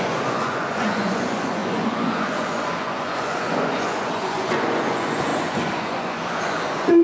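Several electric RC stadium trucks with modified-class brushless motors racing on a dirt track. The motor and drivetrain whine rises and falls as they accelerate and brake, over the noise of tyres on dirt. A steady low tone comes in near the end.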